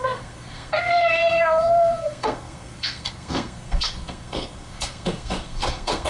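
Two drawn-out, high, meow-like cries, the second longer and slightly falling, followed by a run of sharp knocks, about two to three a second.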